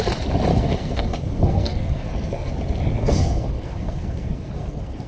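Wind rumbling on the microphone over the sea sounds of a small boat, with a few light knocks.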